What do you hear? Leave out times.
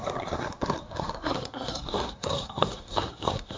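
A lemon half twisted and pressed by hand on a plastic citrus reamer over a glass bowl.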